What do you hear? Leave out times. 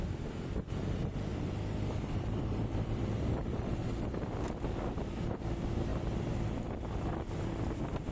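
Wind buffeting the microphone of a moving motorcycle, over a steady low engine hum and road noise.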